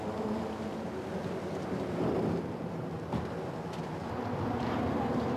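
Vehicle engines idling steadily in a low hum, with a single sharp knock about three seconds in.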